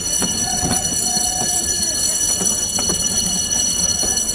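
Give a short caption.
A metre-gauge train's wheels roll slowly over rail joints and station points, with a steady rumble and a few irregular sharp clacks as the wheels cross the joints and switches.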